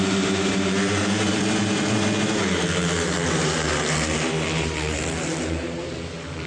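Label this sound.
speedway bike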